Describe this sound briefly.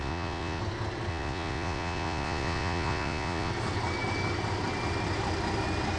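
English Electric-built NZR Di class diesel-electric locomotive running under its own power on a slow test run, with a steady engine drone and a thin high whine that rises slowly in pitch.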